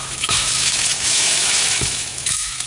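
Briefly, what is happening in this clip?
Axe chopping into a small standing tree trunk in uneven, separate strikes, with the crackle of dry fallen leaves underfoot.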